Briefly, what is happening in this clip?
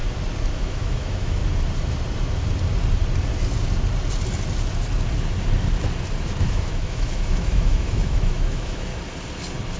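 Road and engine noise inside the cabin of a moving 2015 Renault Duster.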